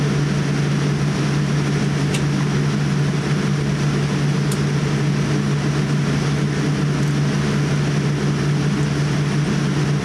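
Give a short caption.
Cabin noise inside a Boeing 787-8 airliner taxiing on its jet engines: a steady low hum with a hiss over it.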